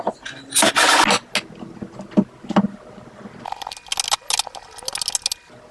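A cordless drill runs in a short burst of about half a second as it drives a screw into plywood. Later come quick, sharp metallic clicks and rattles as small hardware, a nut and screw, is handled.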